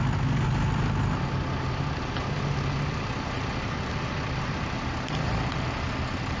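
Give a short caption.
Fire engine's diesel engine running steadily at idle, a low hum with a few steady tones.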